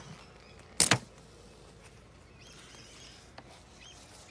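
Ratchet tie-down strap buckle being released by hand: one sharp metallic double clack about a second in.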